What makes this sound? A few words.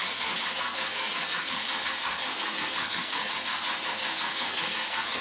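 car starter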